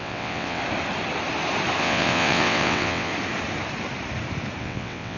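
Small waves breaking and washing up on a sandy shore: a hiss of surf that swells to its loudest about halfway through and then dies back.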